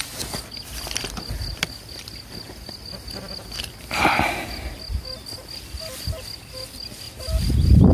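XP Deus metal detector giving a loud, harsh signal from about seven and a half seconds in as its coil passes over the hole, set off by interference from the coins, shovel and knife lying beside it. Before that, a cricket chirping steadily.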